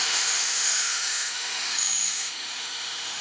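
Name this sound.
angle grinder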